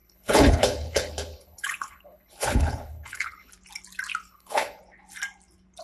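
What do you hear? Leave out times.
Water splashing and dripping as handfuls of washed cabbage are scooped out of a stainless steel bowl of water and dropped into a perforated steel colander tray.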